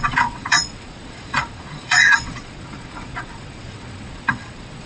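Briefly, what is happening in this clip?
Scattered clicks and knocks from a driver shifting in the seat and handling gear inside a parked rally car.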